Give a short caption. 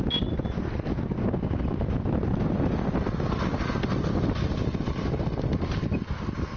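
Steady, loud rumble of riding an antique bike along a road: mostly wind buffeting the microphone, mixed with the bike's running noise.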